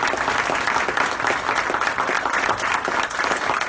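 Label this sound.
applause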